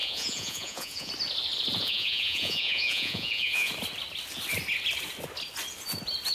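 Songbirds singing in a forest, a dense mix of chirps and trills, loudest in the middle. Under them come footsteps on the forest floor at a steady walking pace.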